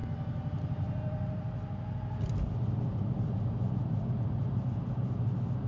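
Dodge Hellcat's supercharged V8 and road noise heard from inside the cabin while cruising, a steady low rumble that grows a little stronger about two and a half seconds in.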